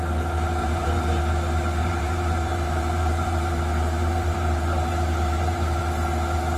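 Kubota rice combine harvester running steadily at constant speed, a deep even engine hum with a higher drone over it.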